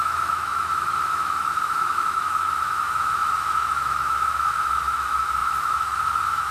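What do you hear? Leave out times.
Chorus of periodical cicadas: a steady, unbroken high drone from many calling males, with a faint low hum underneath.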